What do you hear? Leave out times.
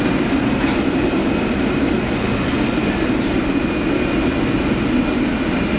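PCC tram no. 2000 (1960) running on its rails: a steady low rumble with a faint high whine above it that bends gently in pitch.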